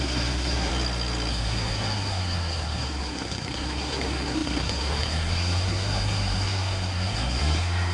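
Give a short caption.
Bobcat S175 skid-steer loader's diesel engine running hard, its revs rising and falling as the machine works itself through soft, loose dirt where it seemed stuck.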